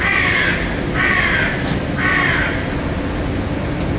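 A bird calling three times, each call about half a second long and about a second apart.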